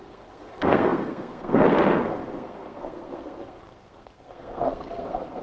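Two rocket explosions about a second apart, each a sudden blast that fades away, followed by a quieter, rough rumbling noise.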